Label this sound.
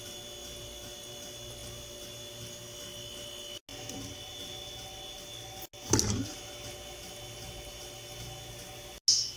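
hum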